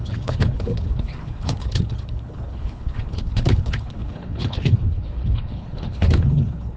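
Steady low rumble aboard a sportfishing boat at sea, with scattered sharp knocks and thumps on deck at uneven intervals.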